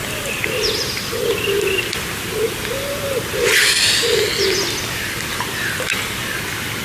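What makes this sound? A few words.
birds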